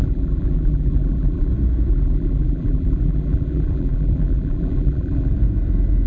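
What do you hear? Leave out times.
Cabin noise of a Boeing 737-800/900 heard from a window seat beside its CFM56-7B engine as the jet moves along the runway. It is a loud, steady, heavy rumble with a faint high whine held at an even pitch.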